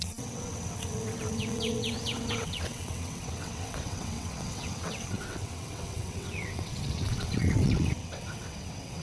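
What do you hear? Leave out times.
Steady high insect drone.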